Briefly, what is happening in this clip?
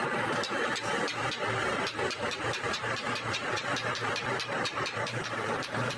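Small hammer rapidly tapping a brass pipe neck on a truck radiator tank.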